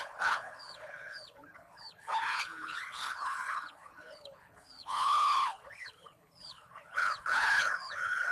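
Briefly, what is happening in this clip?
A flock of greylag geese honking, many calls overlapping.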